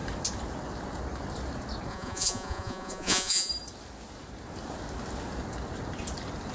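Steady rain with occasional drips. About three seconds in, a slingshot fires with a sharp snap of the bands. A fraction of a second later comes a second sharp hit with a brief metallic ring, the ball striking the target.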